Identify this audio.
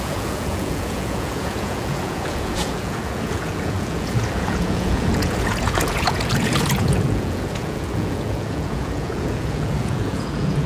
Soundscapes > Nature
Waves and wind
Wind noise in Calanques National Park and waves.